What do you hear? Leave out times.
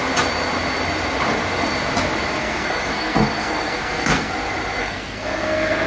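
Yang SMV-1000 CNC vertical machining center under power.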